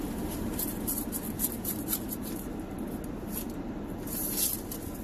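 Steady hum of a car's air conditioning and running engine inside the car cabin, with crinkles and rustles of a paper napkin and a cardboard food box being handled. The rustling is loudest a little after four and a half seconds in.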